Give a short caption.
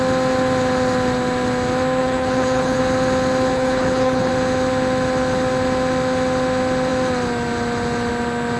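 Electric motor and propeller of a PopWing foam flying wing, heard from its onboard camera in flight: a steady buzzing hum with a light rush of air.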